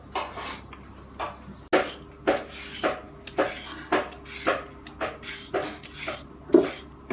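Julienne peeler scraping down a carrot in quick repeated strokes, about two a second, shredding it into a plastic basket. Before that, a few light knife cuts through chives on a wooden chopping board.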